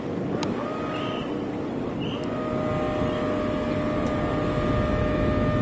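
An engine running steadily under a low rumble; about two and a half seconds in, a steady whine with overtones joins it and holds until a sudden cut.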